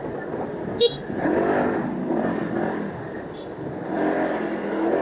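Small motorcycle or scooter engine running and revving up and down as it rides slowly along a street, with a short high beep about a second in.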